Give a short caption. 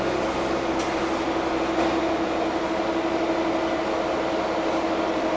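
Cabin noise of a Heuliez GX317 LPG city bus under way: steady engine and drivetrain running with a whine that slowly rises and falls. A few short clicks and knocks come through now and then.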